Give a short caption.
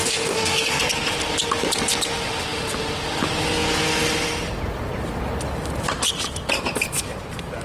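Tennis rally on an outdoor hard court: sharp pops of racquets striking the ball and the ball bouncing, with short squeaks of shoes on the court, in two bursts of play.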